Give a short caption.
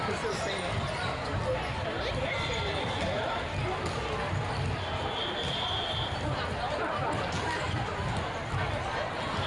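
Busy volleyball-hall ambience: a steady babble of many voices from players and spectators across several courts, with volleyballs being hit and bouncing, and a few short high squeaks of sneakers on the court.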